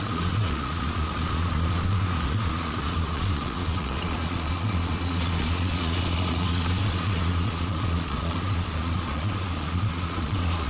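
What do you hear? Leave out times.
Passenger train running steadily, heard at an open carriage window: a continuous rumble of the wheels on the rails with rushing air, and a thin steady whine above it.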